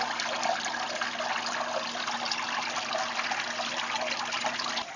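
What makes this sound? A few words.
trickling water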